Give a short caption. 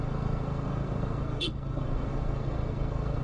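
Yamaha sport motorcycle's engine running steadily at cruising speed, with wind and road noise, heard from the rider's seat.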